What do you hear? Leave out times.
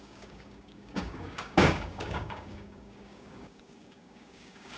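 Bifold closet doors being slid along their track.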